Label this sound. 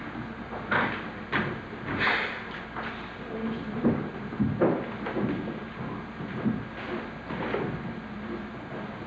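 room murmur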